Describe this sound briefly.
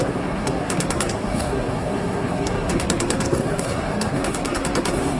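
Pulsed laser welder firing in rapid runs of sharp ticks as it spot-welds a stainless steel letter face to its side strip, over a steady machine hum.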